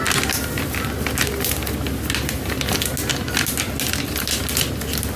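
Crinkling of a crispy-fry batter flour packet, with irregular crackles and clicks as it is tipped and shaken to pour the flour into a plastic tub.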